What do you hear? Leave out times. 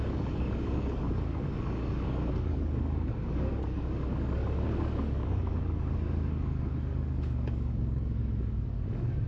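Off-road vehicle engine running steadily while riding a trail.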